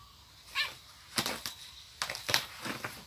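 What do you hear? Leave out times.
Two cats play-fighting over the edge of a fabric-covered mattress.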